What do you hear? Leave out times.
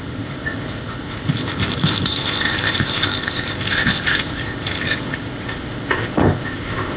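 Clear liquid poured from a plastic bottle into a small plastic cup.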